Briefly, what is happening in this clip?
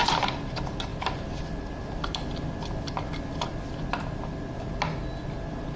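Small scattered clicks and taps of a soldering iron and a load cell wire being worked at a circuit board's terminal pads.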